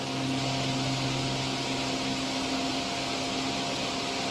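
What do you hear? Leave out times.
Steady hum and whir of a jewelry laser welding machine's cooling fans running, with no weld pulses.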